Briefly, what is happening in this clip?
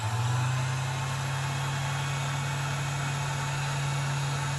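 Small benchtop lathe running with a drill bit in its chuck, drilling the eyelet hole in a cello bow frog.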